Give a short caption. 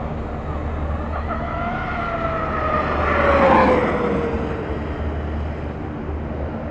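Traxxas X-Maxx 8S RC monster truck.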